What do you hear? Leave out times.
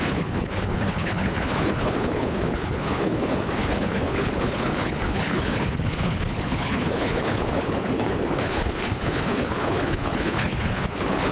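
Steady wind noise rushing over the microphone while a Suzuki GSX-R sport bike is ridden at speed, with motorcycle and road noise mixed in underneath.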